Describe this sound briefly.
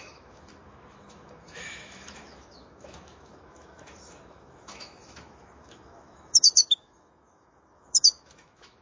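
Caged European goldfinch moving about its cage, with soft chirps and a flutter of wings.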